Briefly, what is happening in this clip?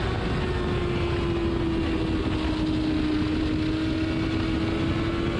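Motorcycle engine running hard at high revs, its pitch sagging and climbing slowly.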